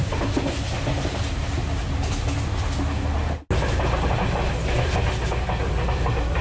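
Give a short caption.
S14 class train running on the rails, heard from inside the carriage.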